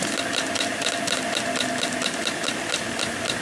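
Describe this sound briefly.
A plastic water pen being dabbed on the page of a water-reveal paint book.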